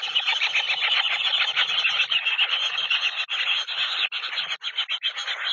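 Kingfisher nestlings calling together in the nest: a dense, unbroken chorus of rapid calls from several chicks scrambling over one another.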